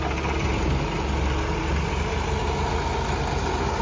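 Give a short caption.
Excavator's diesel engine running steadily at a constant speed, with a few faint knocks.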